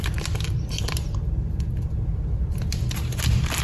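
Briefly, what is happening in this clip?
Clear plastic bags crinkling and rustling as bagged phone housings are picked up and handled. It comes in bunches of crackles.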